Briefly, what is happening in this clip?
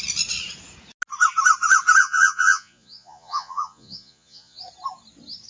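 Asian koels calling.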